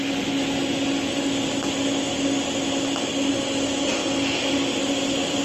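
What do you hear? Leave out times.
TIG welding arc burning steadily while tack-welding a stainless steel pipe joint.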